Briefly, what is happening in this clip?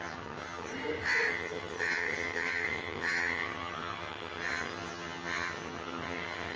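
Birds calling outdoors.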